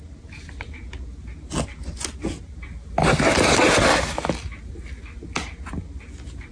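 A stiff plastic food bag rustling and crinkling for about a second and a half as a hand lifts it out of a cardboard box, with a few light taps and clicks before and after.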